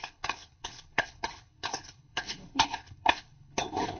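A spoon clinking and scraping against a bowl in about a dozen quick, irregular knocks, as soaked semolina is scooped out into a mixer-grinder jar.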